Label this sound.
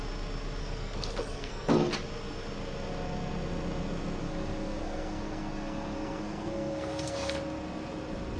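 kitchen appliance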